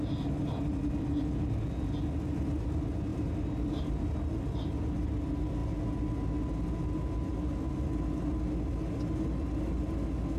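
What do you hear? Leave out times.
Locomotive heard from inside its cab while running along the line: a steady running drone with a strong low hum over wheel and track rumble.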